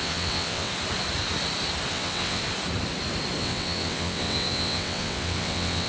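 Steady rush of flowing creek water with a continuous high-pitched insect chorus over it that swells and fades a little.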